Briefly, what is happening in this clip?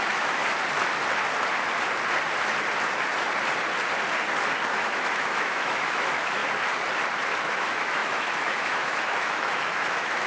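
Large audience applauding, many hands clapping together in a steady, even wash of sound.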